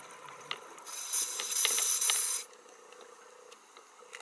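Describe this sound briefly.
Scuba diver breathing through a regulator underwater.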